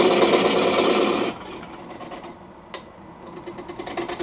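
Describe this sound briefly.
A gouge cutting the outside of a spinning Russian olive bowl on a Laguna Revo 12/16 wood lathe, with a rapid, rasping chatter.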